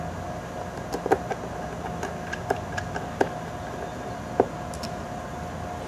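Small screwdriver and fingers working screws and covers on the plastic underside of a Panasonic Toughbook CF-29 laptop: a scattered run of sharp little clicks and ticks over a faint steady hum.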